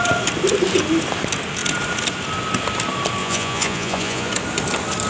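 Domestic pigeons cooing, a low burbling call about a second in, with scattered light clicks.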